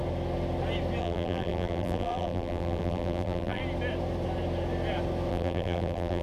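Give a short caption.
Steady drone of a small propeller plane's engine heard from inside its cabin in flight, at a constant pitch and level, with voices faint beneath it.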